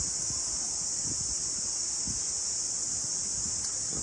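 Wind gusting on the microphone as an uneven low rumble, over a steady high-pitched drone of insects.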